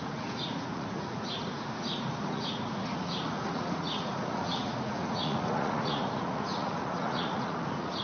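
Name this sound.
bird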